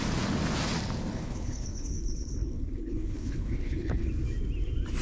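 Steady low outdoor background rumble with a brief hiss in the first second, and a single sharp click a little after four seconds.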